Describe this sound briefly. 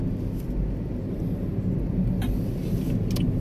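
Steady low rumble of a car's engine and road noise heard from inside the cabin while driving.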